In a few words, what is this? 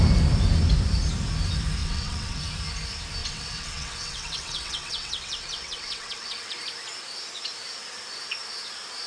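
insects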